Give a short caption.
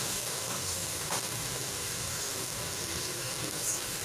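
Sliced bitter gourd (karela) frying in ghee as it browns: a steady, soft sizzle with a few small pops and crackles.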